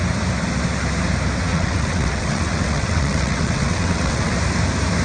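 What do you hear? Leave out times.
Massey Ferguson 9380 Delta combine harvester working, its engine droning steadily under the rushing of the threshing and straw-chopping machinery. It grows gradually louder as it draws close.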